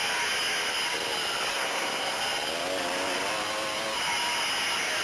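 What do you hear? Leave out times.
Dirt bike engine heard from on board, its revs rising and falling again and again as the throttle opens and closes, over a steady noisy rush.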